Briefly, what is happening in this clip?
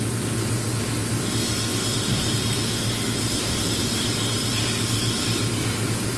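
Steady low hum of shop machinery.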